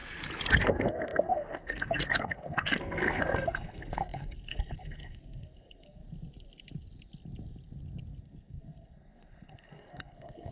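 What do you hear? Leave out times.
Shallow seawater heard through an action camera held underwater.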